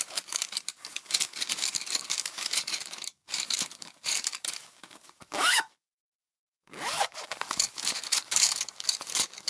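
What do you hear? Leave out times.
Hand rummaging through a fabric pencil case full of coloured pencils, the pencils clattering and clicking against one another amid rustling cloth.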